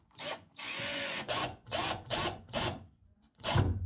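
An 18-volt cordless drill drives screws to fix a metal drawer runner to a plywood cabinet in short trigger bursts. One longer run comes about a second in, then a string of quick pulses, each rising and falling in pitch as the motor spins up and stops.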